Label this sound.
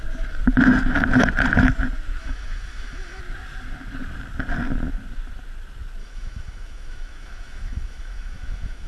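skis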